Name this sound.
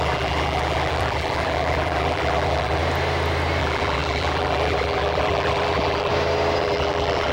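jet engine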